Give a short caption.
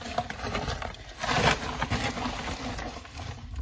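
Close rustling and handling sounds as a person shifts about while pulling on a dust mask.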